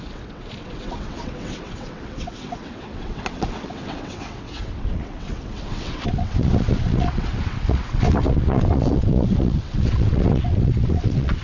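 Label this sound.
wind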